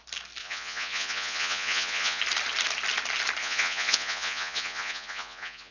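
Church congregation applauding, with many hands clapping: it swells about half a second in, holds steady, and fades out near the end.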